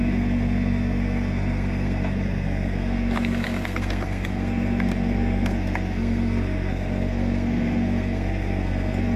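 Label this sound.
excavator engine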